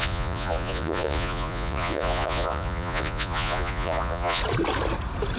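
Hooked rainbow trout splashing in shallow water at the stream edge as it is brought to the net, a string of irregular short splashes over running stream water and a steady low rumble.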